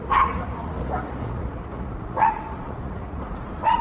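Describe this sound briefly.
A dog barking.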